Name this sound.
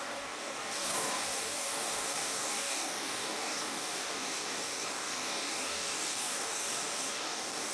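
gas torch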